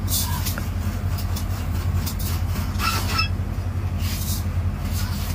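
Motorised pressure sprayer running with a steady low hum while a hose-fed wand sprays, with a few short, faint hissing bursts.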